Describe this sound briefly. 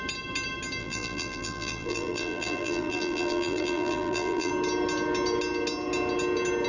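Railroad crossing bell ringing with steady, even strikes as the crossing signals are active.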